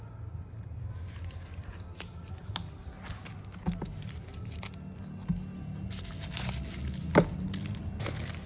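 Cardboard box and bubble-wrap packaging of a phone replacement screen being handled: rustling and crinkling with scattered sharp taps and clicks, the loudest about three-quarters of the way through, over a steady low hum.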